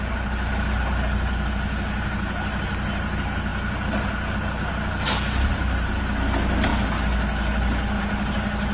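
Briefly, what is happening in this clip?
Heavy tanker truck's diesel engine running slowly at low revs as the truck inches around a tight bend, a steady low rumble.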